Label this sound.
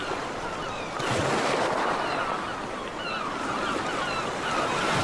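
ocean waves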